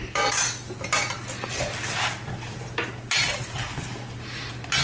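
Salad being tossed with plastic salad servers in a stainless steel bowl: a few scattered knocks and clicks of the servers against the metal bowl.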